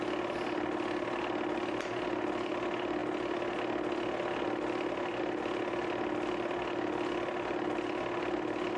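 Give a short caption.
Movie film projector running: a steady mechanical whir with a fast, even ticking from its film-advance mechanism.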